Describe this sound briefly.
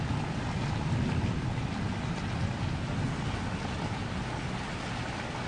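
Steady downpour of rain in a thunderstorm, falling on the yard, fence and street.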